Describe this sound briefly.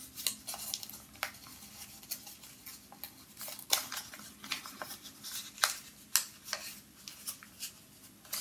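Origami paper being folded and creased by hand: faint, irregular crinkles and crisp little clicks, with a few sharper snaps.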